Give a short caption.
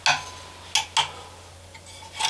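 Allen key clicking against small screws and the aluminium bracket of an LED light bar as the screws are tightened: a dozen or so short, sharp, irregular clicks.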